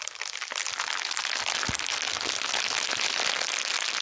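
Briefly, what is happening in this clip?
Hard plastic bubble wrap, folded in layers, being squeezed and rubbed by hand: a dense crackle of many small clicks that comes in waves.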